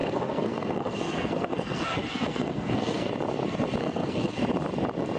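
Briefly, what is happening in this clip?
Wind blowing across the microphone: a steady, loud rushing noise.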